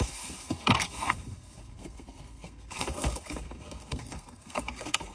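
Hard plastic dashboard parts clicking, knocking and rattling as they are handled and pulled loose from a car's dash, in irregular clicks with the loudest knocks about a second in.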